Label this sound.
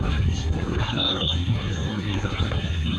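ambience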